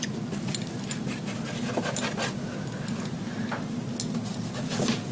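Light scratching and tapping on a cardboard box, with one sharper knock near the end, over a steady low hum.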